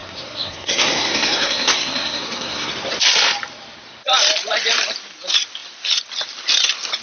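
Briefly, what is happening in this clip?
Outdoor workshop ambience with birds chirping and voices, broken by many sharp knocks as palm midribs are chopped and split with a cleaver on a wooden block.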